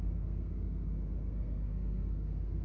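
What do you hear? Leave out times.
Steady low rumble aboard a ship moving slowly under its own engine, with a faint hiss above it.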